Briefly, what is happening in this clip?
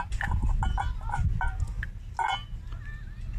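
Small metal parts of an antique brass spirit stove clinking and clicking as they are handled, screwed and set down, in several short clusters over a steady low rumble.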